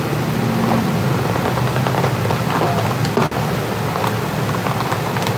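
Steady patter of rain, with one sharp click about three and a half seconds in and a smaller one near the end.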